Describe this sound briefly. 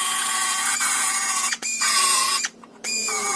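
Small pneumatic belt sander whining at high speed as it grinds rust off the rusted-through rear wheel-arch lip of a Nissan Skyline GT-R quarter panel.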